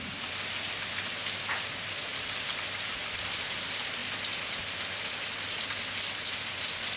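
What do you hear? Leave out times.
Steady rain falling on grass and leaves during a thunderstorm, with single drops ticking close by.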